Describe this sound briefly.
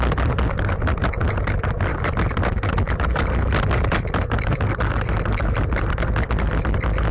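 Go-kart engine running as the kart drives over rough grass, with a constant loud rattle of the kart and its side-mounted camera over the bumps.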